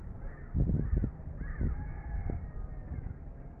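Birds calling several times, short rising-and-falling calls through the first half, over a steady low rumbling background noise.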